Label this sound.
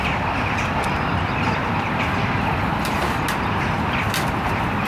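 bird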